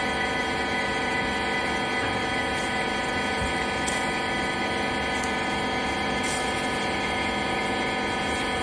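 Twin-ram rag baler's hydraulic power unit running steadily: a constant hum of several steady tones, with a few faint clicks in the middle.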